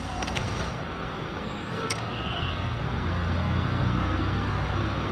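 Steady low outdoor background rumble with a faint hum, growing a little louder in the second half, and a faint click about one and a half seconds in.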